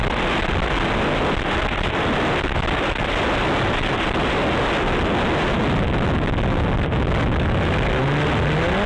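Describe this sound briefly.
Snowmobile engine running at speed under heavy wind buffeting on the microphone, loud throughout.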